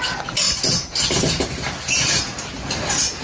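Young macaque giving faint, brief high squeaks amid short rustles and clicks, the loudest a sharp click about half a second in.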